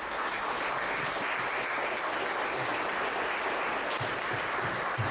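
Congregation applauding loudly and steadily, starting suddenly.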